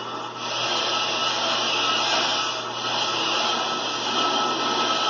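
Ammco bench brake lathe running, spinning a brake rotor on its arbor while its cutting bits resurface the disc. A steady mechanical whir that gets louder and brighter about half a second in.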